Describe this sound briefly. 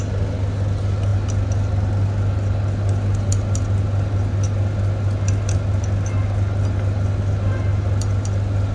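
Steady low machine hum.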